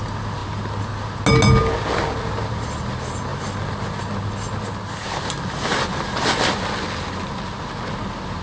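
A metal slotted spoon clinks twice in quick succession against a glass bowl, with a brief ringing, about a second in. Faint scraping and cloth rustling follow as the dried indigo crust is scraped off the cloth.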